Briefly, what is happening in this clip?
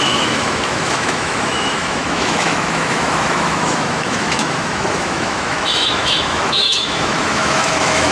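Steady roadside traffic noise.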